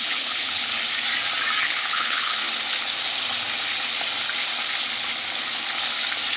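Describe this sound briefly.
Pomfret fish pieces sizzling as they shallow-fry in hot oil in a kadai, stirred and turned with a wooden spatula.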